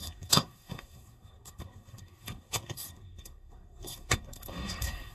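Plastic centre-console trim of a Honda Accord clicking and knocking as it is handled and pressed back into place around the shifter: a scatter of sharp clicks, the loudest just under half a second in, with a short rustle near the end.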